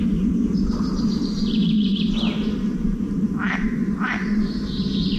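Frogs calling in a steady chorus, with birds singing high over it and a couple of short sweeping calls about three and a half seconds in.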